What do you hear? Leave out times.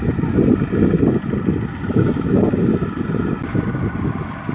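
Engines of several two-wheel walking tractors chugging unevenly as they haul rice-sack trailers, with a combine harvester running steadily underneath.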